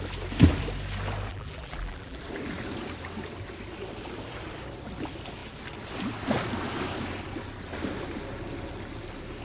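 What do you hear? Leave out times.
Small waves lapping and splashing on a lake.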